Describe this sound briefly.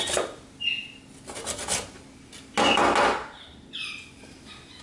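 Fresh ginger being grated on a stainless steel box grater: short bursts of rasping strokes with pauses between them.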